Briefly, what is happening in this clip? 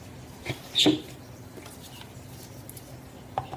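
Hard plastic knocks and clicks as a Tupperware microwave pressure cooker's lid is set on the pot and its locking handle is fitted: a few scattered taps.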